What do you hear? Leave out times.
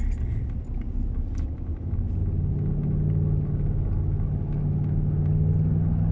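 Car driving on a road, heard inside the cabin: a steady low rumble of road and engine noise.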